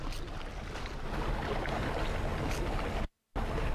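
Wind rumbling on the microphone over sea water washing against the rocks of the shoreline. It cuts out briefly about three seconds in.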